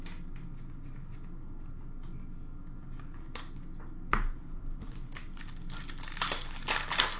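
Card pack wrappers crinkling and being torn open, the crackling thickest in the last couple of seconds, with a single sharp click about halfway through.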